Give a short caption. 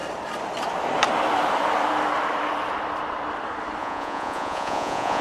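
Road traffic.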